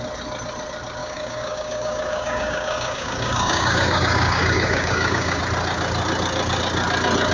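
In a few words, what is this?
tractor engine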